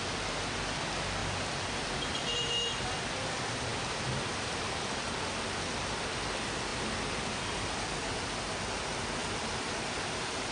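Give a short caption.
Heavy tropical rain pouring steadily.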